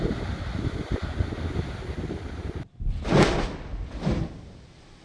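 Low rumble from the underwater detonation of a 150 kg WWII sea mine, heard from shore with wind buffeting the microphone. After an abrupt cut, two short loud bursts of noise follow about a second apart.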